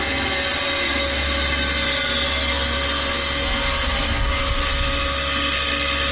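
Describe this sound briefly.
Angle grinder with a diamond disc cutting marble.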